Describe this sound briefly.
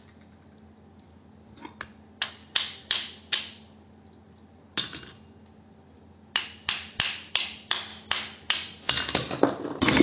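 Thin steel transformer core laminations clinking as they are pried out of a small transformer and dropped onto a steel plate. The clinks come in quick runs of sharp metallic clicks, each with a brief ring, with pauses between the runs.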